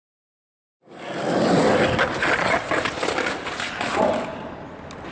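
Silent for about a second, then skateboard wheels rolling hard on rough concrete with repeated clacks and scrapes of the board, and a loud knock a little past three and a half seconds in as the skater slams and the board clatters away.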